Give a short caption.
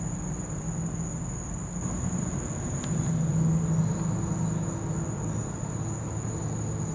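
A steady, high-pitched chorus of crickets trilling without a break, with faint low sounds coming and going underneath.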